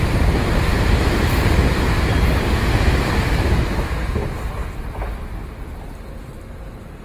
頭城鎮石城里, Yilan County - At the roadside
At the roadside, Traffic Sound, Sound of the waves, The sound of a train traveling through, Very hot weather, Frogs sound, Birdsong, Under the tree
Sony PCM D50+ Soundman OKM II